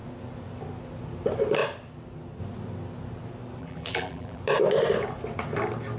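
Small hand tools handled on a hard desk: a clatter about one and a half seconds in, then a click and a longer clatter around four and a half seconds in.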